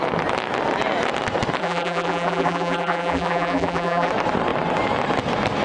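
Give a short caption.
Fireworks exploding overhead in a dense run of cracks and bangs, over the voices of a large crowd.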